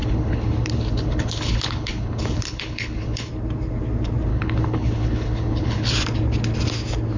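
A small clear plastic candy bag crinkling and rustling as it is handled, with scattered small clicks and taps, over a steady low hum.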